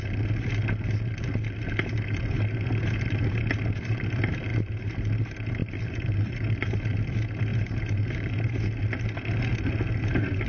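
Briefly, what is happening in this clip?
Road bike rolling slowly up a dirt road, its tyres on loose grit and wind on the frame-mounted camera's microphone: a steady low rumble with many small ticks.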